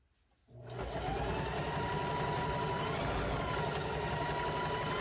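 Singer Heavy Duty sewing machine starting up about a second in, then running steadily as it stitches through the thick batting-filled fabric strips of a jelly roll rug.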